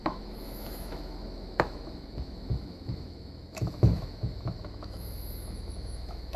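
Scattered light clicks and knocks of hard plastic parts being handled on a Bostitch QuietSharp Glow electric pencil sharpener while it is opened up to get at the blade; a quick cluster of knocks about four seconds in and a sharper click near the end. The motor is not running.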